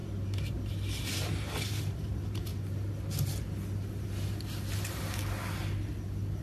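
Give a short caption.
Small plastic doll furniture and a doll being handled and set down by hand: scattered short scrapes, light clicks and rustles over a steady low hum.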